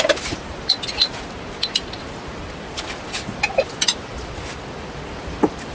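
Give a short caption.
A metal spoon clinking and tapping as dollops of yogurt and mustard are spooned onto raw chicken breasts: about ten short, sharp clicks, several in quick pairs.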